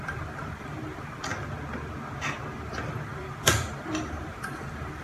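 A handful of separate sharp metal clicks and taps from a screwdriver and small screws working on a Mercedes 722.6 transmission valve body, the sharpest about three seconds in.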